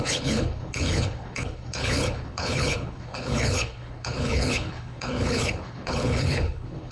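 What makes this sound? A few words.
hand file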